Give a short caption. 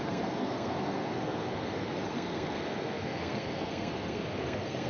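Shallow mountain river running over a stony bed, a steady rushing with a few faint ticks.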